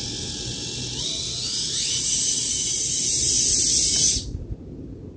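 Micro RC crawler's brushless motor and gearing whining with a high hiss as it drives, the whine rising in pitch as the truck speeds up. It then stops abruptly about four and a half seconds in.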